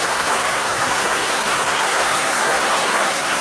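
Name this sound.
stream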